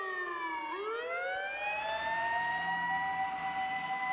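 Japanese fire engine (a water-tank pumper) running with its siren wailing: the tone falls to a low pitch about a second in, then rises again and holds high and steady. The truck's engine hums underneath from about two seconds in as it passes.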